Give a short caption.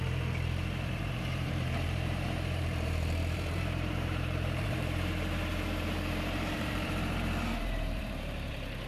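John Deere tractor's diesel engine running steadily as the tractor pushes dirt with its front dozer blade.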